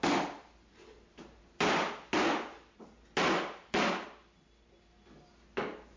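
A rubber mallet knocks against a cabinet side panel about seven times, several blows in quick pairs, seating the panel's clips and dados onto the shelves and back.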